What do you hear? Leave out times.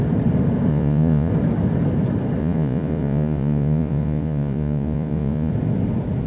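Cabin noise of an Airbus A319 on its landing rollout: a loud, steady roar of the jet engines and air rushing over the wing with its spoilers raised, under a low hum.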